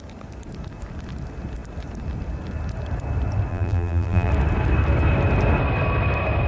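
CC-177 Globemaster III's four turbofan engines at climb power just after takeoff: a deep rumble with sharp crackles that grows steadily louder as the jet comes closer. About two-thirds of the way in, a steady high whine joins it.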